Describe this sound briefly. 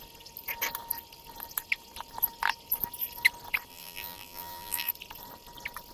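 Close-up wet mouth sounds of eating chicken feet: sucking, lip smacking and small crackling clicks as the meat and skin are gnawed off the bones.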